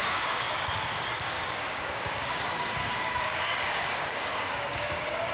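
Busy sports-hall din during a volleyball match: a steady murmur of many voices, with scattered thuds of balls hitting the floor and being struck.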